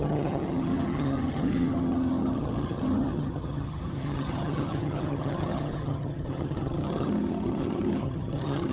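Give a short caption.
Honda CRF450 single-cylinder four-stroke dirt bike engine racing hard.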